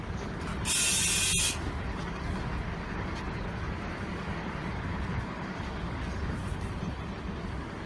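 Hino S'elega coach bus idling with a steady low rumble, and a loud hiss of compressed air let out for just under a second about half a second in.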